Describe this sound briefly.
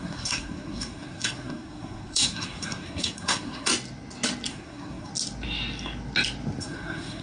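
Close-miked eating sounds of a person chewing.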